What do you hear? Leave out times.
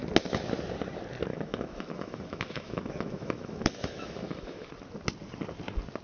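Fireworks going off: many sharp bangs from aerial shells at irregular intervals, some in rapid clusters.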